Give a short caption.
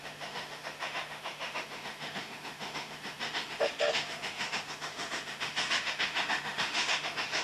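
Two narrow-gauge Mikado steam locomotives, a Rio Grande K-37 leading a K-36, working hard upgrade. Their exhausts beat rapidly and grow louder as the double-headed train draws nearer.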